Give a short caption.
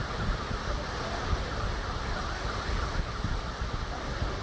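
Steady rush of fast-flowing floodwater pouring through a city street, with wind buffeting the microphone.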